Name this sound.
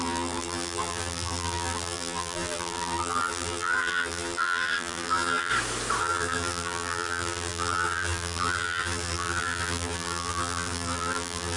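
bird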